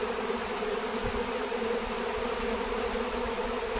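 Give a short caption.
A swarm of honey bees buzzing: a steady, low hum of many wings that holds one pitch throughout.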